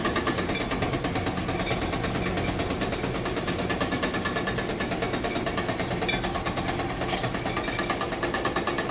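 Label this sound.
corn mill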